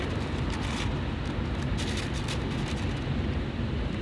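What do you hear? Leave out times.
Steady low outdoor rumble with scattered faint short clicks.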